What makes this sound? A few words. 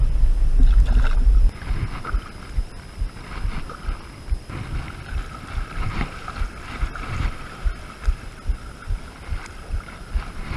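wind and water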